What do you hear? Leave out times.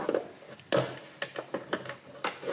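Fingerboard riding a wooden mini half-pipe: its small wheels rolling up and down the plywood in repeated runs, broken by frequent sharp wooden clacks as the board hits and lands on the ramp.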